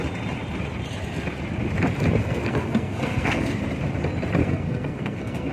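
Cycle rickshaw rolling along a city road: a steady rumble of wheels and street traffic, with a few short sharp knocks from the ride.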